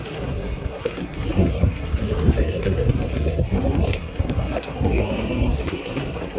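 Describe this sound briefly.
Wind buffeting the microphone, an uneven low rumble that keeps on without a break.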